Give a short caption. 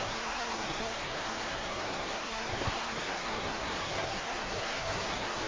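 Rushing water of a rocky mountain river tumbling over stony riffles and small cascades: a steady, even roar without any breaks.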